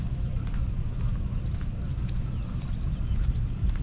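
Wind rumbling steadily on the camera's microphone outdoors, with scattered light irregular clicks and footfalls on concrete as the camera is carried along.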